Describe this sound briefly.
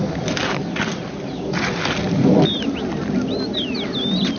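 Birds calling.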